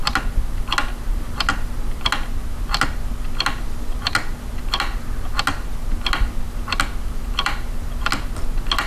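Wooden gear wall clock ticking: its escapement gives an even, sharp wooden tick about every two-thirds of a second.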